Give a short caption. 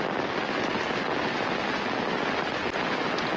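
Steady rain falling on roofs, leaves and a wet paved lane: an even hiss with a dense patter of individual drops ticking through it.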